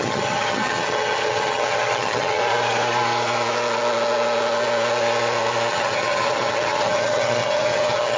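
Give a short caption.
Portable thermal fogging machine's pulse-jet engine running with a loud, steady, unbroken drone as it blows out insecticide fog against mosquitoes.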